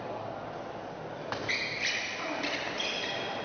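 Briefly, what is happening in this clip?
Table tennis rallies: the celluloid ball clicking sharply off bats and table, over a steady murmur of crowd voices.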